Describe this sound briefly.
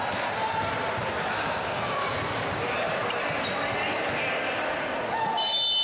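Indistinct voices of players and spectators echoing in a gymnasium, with a ball bouncing repeatedly on the hardwood floor.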